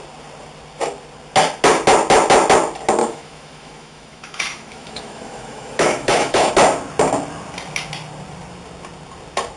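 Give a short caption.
Hammer blows driving fasteners into the plywood of a rabbit nesting box.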